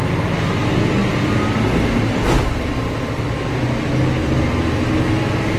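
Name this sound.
bus engine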